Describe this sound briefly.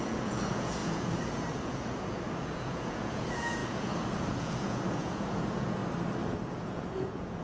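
NJ Transit train of Bombardier bi-level coaches, led by an ALP-46A electric locomotive, rolling into the station and past.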